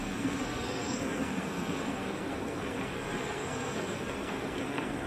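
Steady low rumbling background noise, holding an even level throughout.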